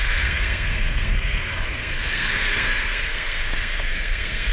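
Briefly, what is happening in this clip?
Small waves breaking and washing up a shingle beach.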